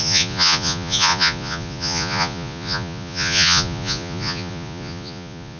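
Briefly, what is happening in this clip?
Small craft scissors snipping through a paper strip in a run of short, irregular cuts.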